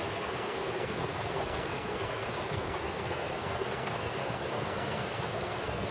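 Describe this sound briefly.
Mountain stream rushing over small rock cascades and waterfalls, a steady, unbroken splashing of falling water.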